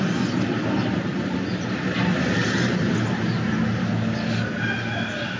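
A steady, low engine hum, with faint higher tones coming in near the end.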